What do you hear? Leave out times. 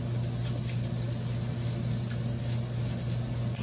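Spoon and fork clinking and scraping against a plate while eating: a few scattered sharp clinks.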